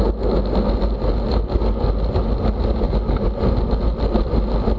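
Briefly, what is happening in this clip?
Steady wind rush and rolling noise on the microphone of a camera carried with a bicycle in a road race, unbroken and heaviest in the low rumble.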